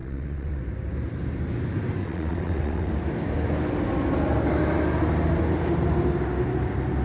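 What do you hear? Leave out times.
BMW R 1200 GS LC's boxer twin idling steadily with a low, even exhaust note.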